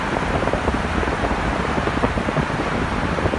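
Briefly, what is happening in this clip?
Steady rush of wind and road noise from a van driving through a road tunnel, with wind buffeting the microphone.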